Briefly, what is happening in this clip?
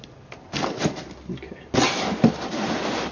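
Polystyrene packing peanuts rustling and crackling as hands push and compact them into a cardboard box, with the cardboard flaps handled and pressed down.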